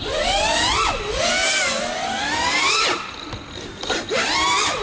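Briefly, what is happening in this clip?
Brushless motors and propellers of a six-cell five-inch FPV freestyle quadcopter whining, heard from the camera on board.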